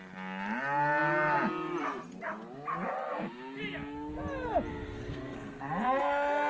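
Several Hereford cattle mooing, long drawn-out calls overlapping one after another, loudest about half a second in and again near the end.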